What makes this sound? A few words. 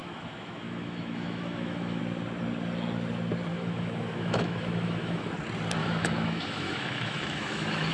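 traffic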